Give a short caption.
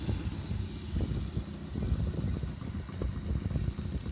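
Wind buffeting the microphone in irregular low gusts, over the diesel engine of a Volvo EW160E wheeled excavator running.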